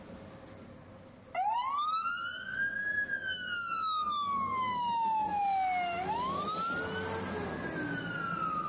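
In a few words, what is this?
fire engine siren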